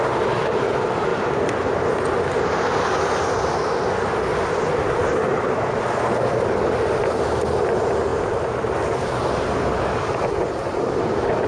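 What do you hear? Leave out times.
Longboard wheels rolling steadily over rough asphalt, a continuous rumbling roar, with wind buffeting the microphone.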